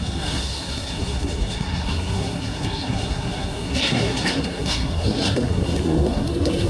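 Kubota tractor pulling a straw baler through rice stubble: the diesel engine runs steadily under the mechanical clatter of the baler, with a few sharp clicks around three and a half to five and a half seconds in.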